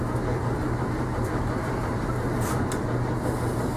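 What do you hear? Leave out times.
A steady low hum and rushing noise running on evenly, with scattered light ticks, under the wet scraping of a steel plane blade being honed by hand on a 12,000-grit waterstone.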